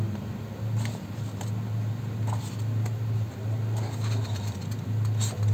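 Pages of a hardcover book being turned by hand: soft paper rustles and light flaps of thick sheets, a few times, the loudest near the end. A steady low hum runs underneath.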